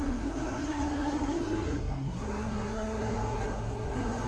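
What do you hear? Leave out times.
Touring car racing engine heard from inside the cockpit, running hard under load.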